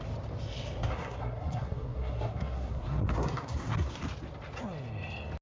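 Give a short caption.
Car cabin noise while driving over a rough, broken mountain road: steady engine and tyre rumble with a few thumps and knocks from the car jolting over the surface.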